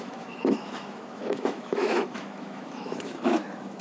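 Handling noise from the phone doing the filming as it is moved and set in place: a few short, sharp knocks and rustles at irregular moments over a faint hiss.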